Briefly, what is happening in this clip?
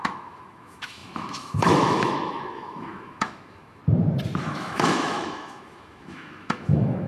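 Tennis balls struck with a racket on backhand strokes and bouncing on the court.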